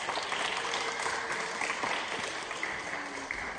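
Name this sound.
audience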